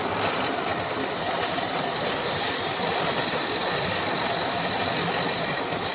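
Wood lathe running while a thin homemade parting tool, made from an old circular saw blade, cuts a narrow groove into the spinning wooden workpiece: a steady scraping hiss that grows a little louder about half a second in, with a thin high tone.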